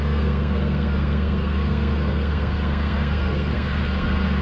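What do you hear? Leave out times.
Mahindra Arjun 555 tractor's diesel engine under way at full throttle.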